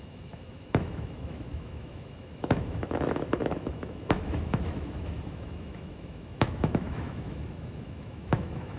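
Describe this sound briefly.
Aerial firework shells bursting: a steady run of sharp bangs and booms.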